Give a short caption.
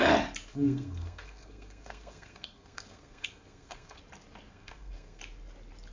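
Close-up chewing and crunching of fresh salad eaten by hand, many small crisp crunches and mouth clicks.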